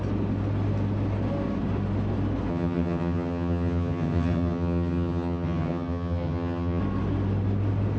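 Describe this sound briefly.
Zero-turn mower with a 60-inch deck and bagger, its engine and blades running in a steady loud drone as it drives over the lawn picking up dethatched grass.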